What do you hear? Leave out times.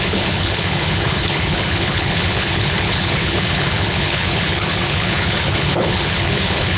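Diced vegetables and egg sizzling steadily in a non-stick frying pan as they are stir-fried with a wooden spatula.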